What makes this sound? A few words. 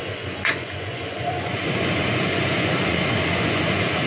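extractor fan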